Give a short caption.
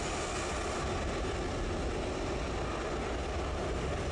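Jet blast from an Air France airliner's engines at takeoff thrust: a loud, steady jet noise with a heavy rumble of blast wind on the microphone.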